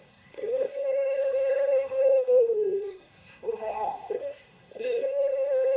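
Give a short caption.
A caged ringneck (Barbary) dove cooing over and over.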